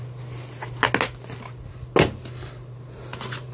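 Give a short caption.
Plastic DVD cases being handled: irregular sharp clicks and snaps as the cases are opened, closed and picked up, mixed with paper inserts rustling. A steady low hum runs underneath.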